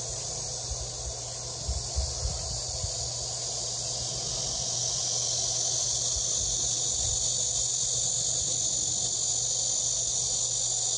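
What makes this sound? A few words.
insects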